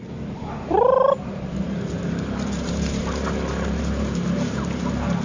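A native chicken gives one short, loud squawk that rises in pitch, about a second in, over a faint low rumble of background noise.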